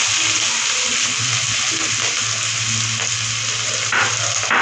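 Sliced onions sizzling steadily in hot oil in a kadai, just after going in. Two brief louder bursts come near the end, the second the loudest.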